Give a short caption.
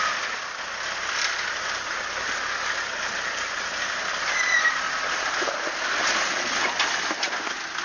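Modified off-road 4x4 truck's engine working at low speed as the truck crawls over a steep, rutted dirt track.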